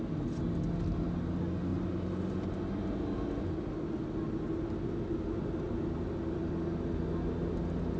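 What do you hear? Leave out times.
Car engine and tyre noise heard from inside the cabin while driving, a steady low hum.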